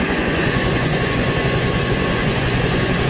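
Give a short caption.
Mobile rice milling machine running steadily, a continuous mechanical drone with a steady high whine, as milled rice pours out of its outlet.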